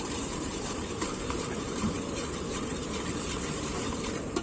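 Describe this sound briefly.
Tempering spices (cumin, mustard seed, fennel, turmeric) frying in hot oil in a large metal kadhai with a steady sizzle. A flat metal spatula stirs the oil, clinking and scraping against the pan several times.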